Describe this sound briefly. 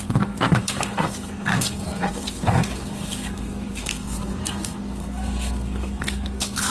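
Close-up eating sounds of two people eating rice and curry by hand.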